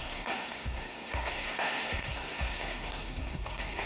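Hot fried cashews and raisins sizzling as they go into sago payasam in a steel pot, while a steel ladle stirs them in with light knocks against the pot.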